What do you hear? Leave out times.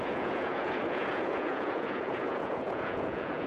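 Bombardier CRJ regional jet's turbofan engines at high thrust during a go-around.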